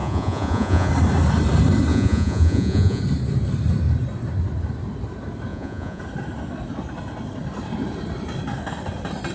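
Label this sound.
freight train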